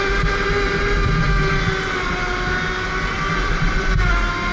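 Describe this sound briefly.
Go-kart motor heard from onboard while lapping a track: a steady drone whose pitch dips through the corners and climbs again on the straights, with a few brief knocks.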